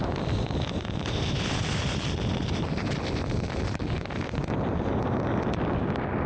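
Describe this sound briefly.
A truck driving on a snow-covered highway, heard from inside the cab: steady tyre, wind and engine noise.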